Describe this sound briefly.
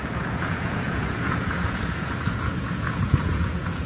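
City street traffic: a steady low rumble of road vehicles.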